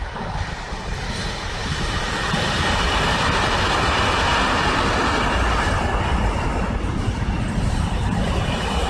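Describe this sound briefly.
Intermodal freight train passing close by: wagon wheels clattering over the rails, with some squeal from the wheels.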